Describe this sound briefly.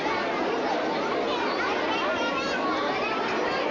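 Many children talking and calling out over one another, a steady hubbub of overlapping kids' voices with no single voice standing out.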